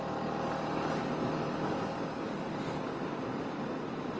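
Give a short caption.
Motorcycle engine running at a steady cruising speed with road and wind noise, its pitch easing down slightly now and then.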